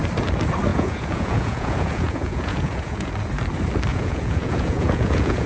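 Wind buffeting the microphone over the road noise of a moving car, a steady rushing roar with uneven gusts.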